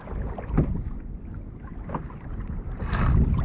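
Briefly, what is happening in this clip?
Water slapping against a fishing kayak's hull on choppy sea, with wind buffeting the microphone as a low rumble, rising and falling in surges. A few sharp knocks and splashes are scattered through it.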